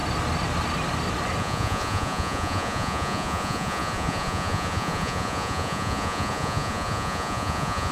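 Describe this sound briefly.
Loaded CSX rapid discharge coal hopper cars rolling away down the track after the last car has passed.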